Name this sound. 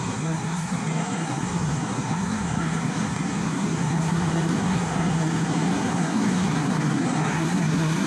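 background noise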